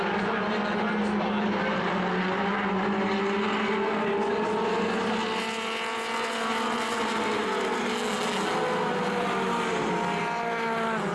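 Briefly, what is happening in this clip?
A pack of Outlaw Mini stock cars racing on a short oval: several engines running hard at once, their pitch repeatedly dropping and climbing again as the cars go around.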